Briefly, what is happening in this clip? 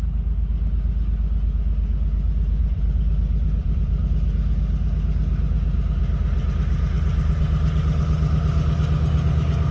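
Two TasRail 2000-class diesel locomotives hauling an empty ballast train approach with a steady engine drone that grows louder.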